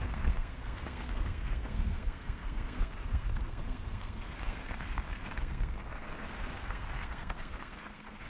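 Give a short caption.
Mountain bike riding down a dirt and gravel singletrack: tyres crunching over the trail and the bike rattling.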